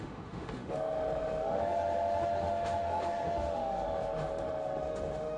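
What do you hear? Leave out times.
Steam whistle of No. 93, a 2-8-0 Consolidation steam locomotive, blowing a chord of several notes in a series of blasts, heard from the rear of the train: two brief toots.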